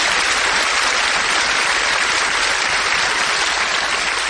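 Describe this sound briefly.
Audience applauding steadily.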